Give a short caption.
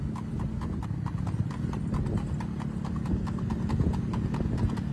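Horse's hooves clip-clopping in a fast trot on asphalt as it pulls a two-wheeled racing cart, over the steady running of a motorcycle engine alongside.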